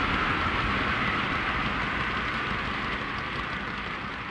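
Model OO gauge MGR coal hopper wagons rolling over the track, a steady rolling clatter of small wheels on rail that slowly fades as the end of the train moves away.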